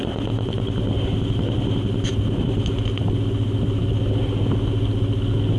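Sailboat's engine running steadily with the boat under way at low speed: a low hum with fast, regular chugging, louder from the very start.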